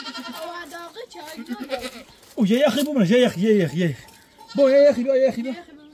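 Young goats bleating, a string of wavering calls. The bleats are fainter in the first two seconds and louder from about halfway, ending with a long quavering bleat near the end.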